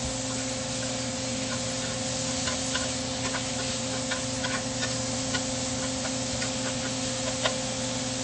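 Spatula clicking and scraping irregularly against a nonstick frying pan while stirring diced pork, onion and ginger sautéing in oil, over a steady hum.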